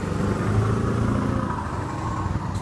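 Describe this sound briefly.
Scania 4-series V8 diesel truck with an open, straight-through exhaust, accelerating through the gears. The engine note climbs, drops at each upshift several times, and climbs again.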